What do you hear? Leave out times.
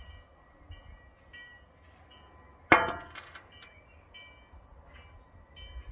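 A drinking glass of beer set down on a glass-topped table.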